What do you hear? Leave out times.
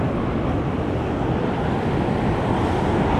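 Sea surf washing over breakwater rocks, a steady rushing, with wind buffeting the microphone.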